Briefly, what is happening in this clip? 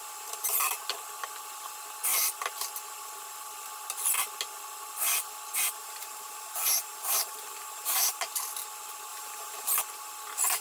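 Plywood panels knocked and shifted into place.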